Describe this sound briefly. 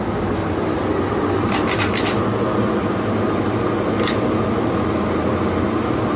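Ceiling fan running steadily with a low hum and airy whoosh, while its pull-chain speed switch is clicked.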